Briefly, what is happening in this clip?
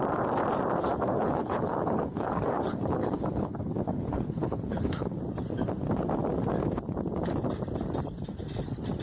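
Wind blowing across the microphone.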